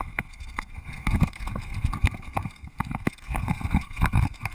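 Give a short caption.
Rocky Mountain Flatline downhill mountain bike rolling fast down a gravel trail: tyres crunching over gravel while the chain and frame clatter in quick irregular knocks.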